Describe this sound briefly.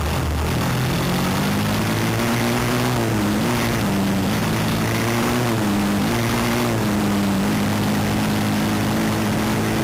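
Small off-road motorbike engine running under way, recorded loud and close.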